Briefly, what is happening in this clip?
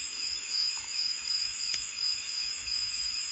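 Night-time insect chorus: a steady, high-pitched pulsing trill, with a few faint rustles and knocks from handling the net and sack.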